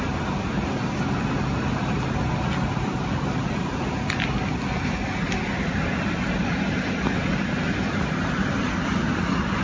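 Steady low rumbling background hum with no speech, and a couple of faint ticks near the middle.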